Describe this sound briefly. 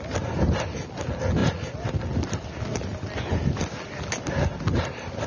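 Hoofbeats of a young black mare trotting on soft sand arena footing: a running series of muffled thuds.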